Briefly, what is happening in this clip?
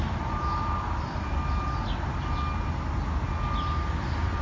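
Outdoor yard ambience: a steady low rumble with scattered short bird chirps and a faint high tone pulsing steadily.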